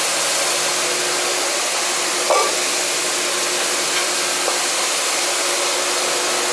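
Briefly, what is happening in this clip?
High-speed flat-cam six-shuttle circular loom running: a loud, steady mechanical whirr with a faint hum underneath.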